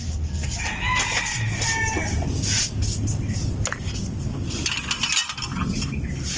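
A rooster crowing once, for about a second and a half, with scattered clicks and rustles of wires being handled.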